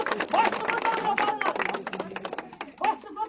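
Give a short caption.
A man's voice amplified through a handheld megaphone, addressing a crowd in loud stretches of speech.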